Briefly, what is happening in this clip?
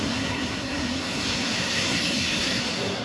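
Freight train rolling past: the steady rumble and rattle of its cars on the rails.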